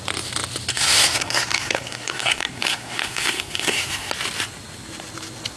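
A paper index card being folded and creased by hand: scattered crinkles and crackles as the fingers press and work the fold. They are busiest over the first few seconds and thin out about two-thirds of the way through.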